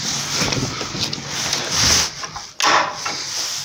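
Front door's rim night latch being worked: a faint click about a second in, then one sharp, loud click-knock near three seconds in.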